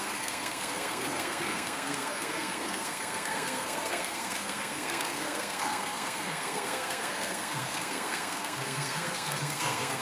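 Hot lambic wort gushing from a pipe outlet into a shallow metal coolship, a steady splashing pour onto a foamy surface as the coolship fills.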